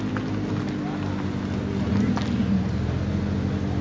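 Supercar engines idling steadily side by side at a drag-race start line, with crowd voices chattering over them.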